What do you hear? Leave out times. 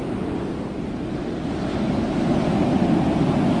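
Ocean surf breaking and washing up the beach in rising and falling swells, with wind buffeting the microphone.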